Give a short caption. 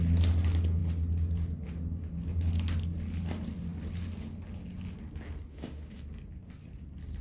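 Small electric cooking pot heating up.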